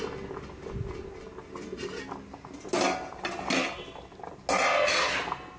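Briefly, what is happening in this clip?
Stainless-steel lids and plates clanking and scraping as they are lifted off a steamer pot, with a heavy stone mortar moved off the lid. The clanks come irregularly.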